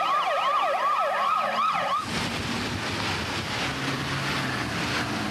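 Police vehicle siren yelping, its pitch sweeping rapidly up and down about three times a second. It cuts off suddenly a little over one and a half seconds in. After that comes a vehicle engine running at speed with heavy road and wind noise as the car passes.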